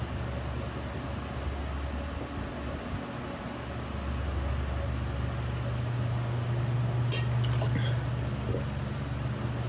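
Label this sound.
gasp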